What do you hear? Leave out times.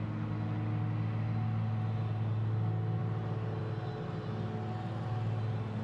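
Claas Jaguar 970 forage harvester running under load, chopping whole-crop triticale with a Direct Disc header and blowing it into a trailer, a steady, heavy machine noise.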